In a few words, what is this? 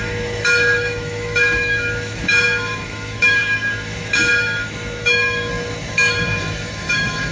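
locomotive bell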